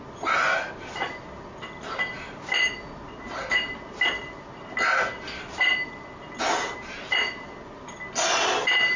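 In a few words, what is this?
dumbbells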